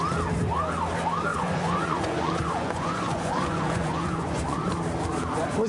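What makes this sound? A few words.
siren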